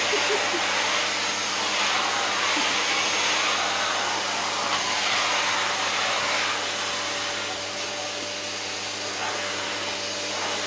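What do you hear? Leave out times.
Canister vacuum cleaner with hose and wand running steadily.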